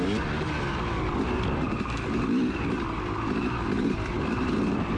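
Yamaha YZ250X 250cc two-stroke dirt bike engine riding a trail. It revs up and down over and over as the throttle is worked, heard from the bike itself.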